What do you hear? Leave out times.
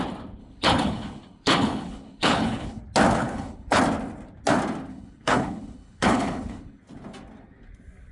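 Hammer blows on a corrugated metal roofing sheet lying on the ground, flattening the bent sheet.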